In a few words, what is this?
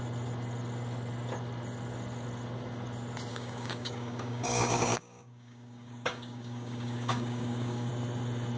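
microwave oven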